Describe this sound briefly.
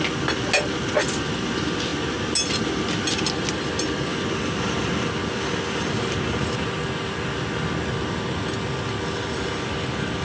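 Air blower forcing air into a charcoal forge: a steady hum with an even rush of air, with scattered sharp pops and clicks from the burning coals.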